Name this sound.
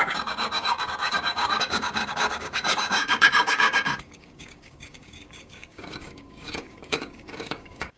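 file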